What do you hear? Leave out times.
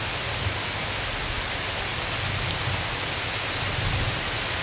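Heavy tropical rain pouring steadily.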